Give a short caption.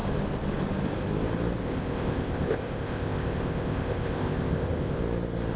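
Jet 4 scooter's engine running under way, with wind and road noise on the microphone.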